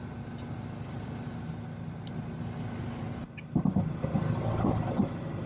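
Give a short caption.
Car engine idling steadily.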